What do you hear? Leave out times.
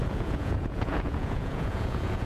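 Heavy wind buffeting on a helmet-mounted camera's microphone at racing speed, over the running of small racing motorcycle engines.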